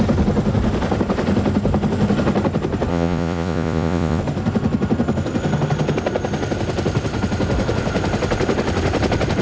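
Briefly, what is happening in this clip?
Chinook tandem-rotor helicopter flying low and close, its rotors beating in a fast, steady chop, with a thin high whine over it.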